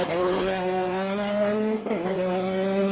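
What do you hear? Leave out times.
Toyota Celica GT-Four Group A rally car's turbocharged four-cylinder engine under hard acceleration, its note climbing in pitch.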